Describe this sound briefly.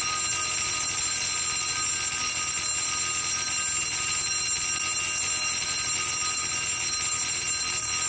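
Restored antique fire-alarm bell ringing continuously, its clapper striking the brass gong in a rapid rattle.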